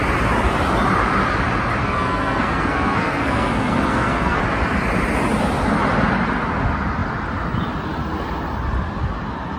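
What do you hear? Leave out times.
Road traffic on a wide city street.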